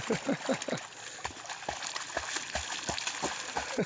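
A young black Labrador pup splashing through shallow water and then paddling as she swims out across a pond, with irregular splashes. A man laughs briefly at the start.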